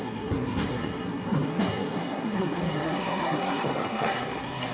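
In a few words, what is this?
tram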